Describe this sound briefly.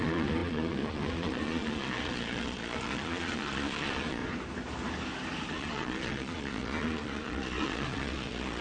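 A machine running steadily with a rattling clatter, under the scrape of an aluminium straightedge being drawn through wet concrete to level a slab.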